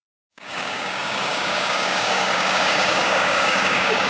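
A steady engine drone under a broad hiss, starting about half a second in and growing a little louder.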